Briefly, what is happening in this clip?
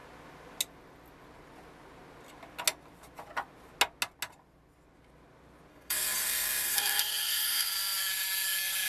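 Handheld rotary tool with a cut-off disc grinding into the metal hub of a toy wheel, a loud high whine.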